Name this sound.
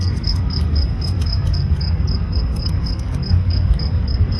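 cricket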